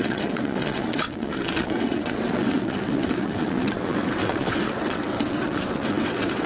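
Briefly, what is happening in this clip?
Steel wheels of a 7.5-inch gauge live-steam train's freight cars rolling on the rails.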